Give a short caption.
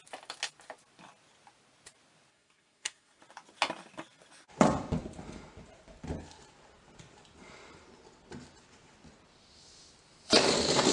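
Sellotape being handled and pulled off its roll while it is stuck onto an inflated rubber balloon: scattered crackles and clicks.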